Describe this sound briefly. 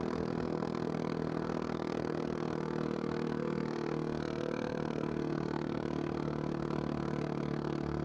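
Husqvarna 701 Supermoto's single-cylinder engine through a Wings aftermarket exhaust, running under steady throttle while riding.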